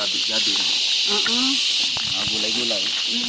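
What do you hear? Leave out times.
Steady high-pitched hiss of an insect chorus.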